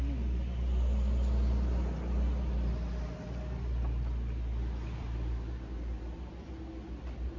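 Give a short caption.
A motor vehicle engine running nearby.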